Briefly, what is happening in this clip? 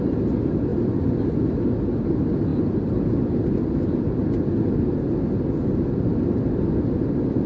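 Airliner cabin noise in flight: the steady low rumble of the jet engines and airflow heard through the fuselage, unchanging throughout.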